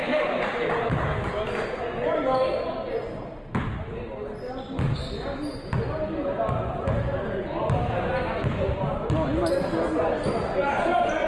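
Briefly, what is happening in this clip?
A basketball bouncing with short thuds on a hardwood gym floor during play, under steady echoing chatter of players and spectators in a large gymnasium.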